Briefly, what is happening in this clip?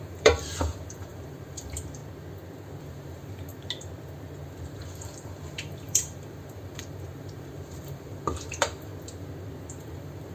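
Wooden spatula scooping saucy chicken curry out of a stainless steel wok onto a ceramic plate: soft wet squelches and a few light knocks of utensil against wok and plate. A low steady hum runs underneath.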